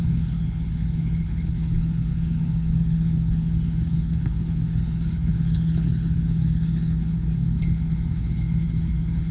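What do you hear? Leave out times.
A steady low mechanical hum, one constant deep tone with a rumble beneath it.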